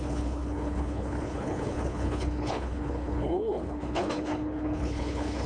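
A fishing boat's engine and deck machinery running steadily, a low rumble with a constant hum. A short squeak rises and falls about three seconds in.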